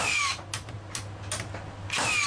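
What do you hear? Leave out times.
Hitachi (HiKOKI) NR1890DBCL 18 V brushless cordless framing nailer driving nails into timber blocks, four shots, each a sharp firing clap with a short falling whine from the tool. Lighter clicks and knocks come between the shots as the nailer is placed and handled.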